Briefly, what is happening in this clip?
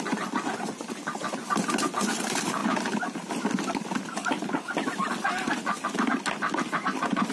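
Hens clucking among a mixed flock of chickens and Muscovy ducks, with many short knocks and scuffles of birds moving about the wooden shed.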